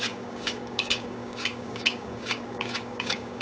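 Matted dog fur being snipped apart with a grooming cutting tool: about a dozen short, crisp snips at irregular intervals, two or three a second.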